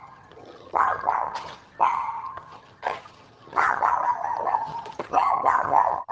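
A dog barking repeatedly, in short separate barks spaced through the whole stretch.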